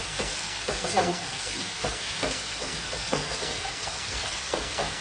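Chopped fresh tomatoes sizzling in an aluminium frying pan as they are stirred with a wooden spoon, which knocks and scrapes lightly against the pan again and again.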